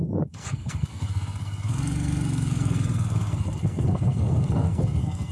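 Motorcycle engine picking up about half a second in, then revving up around one and a half seconds in and running steadily under throttle.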